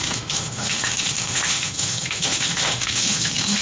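A stream of water spraying and splashing over a car engine bay, a steady spattering hiss with many small splashes as it hits the engine parts.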